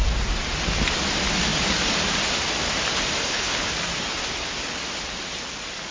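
A steady, even hiss of noise, like rain or rushing air, with no tune or rhythm, fading gradually throughout.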